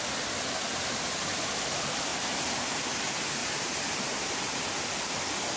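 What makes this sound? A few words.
stream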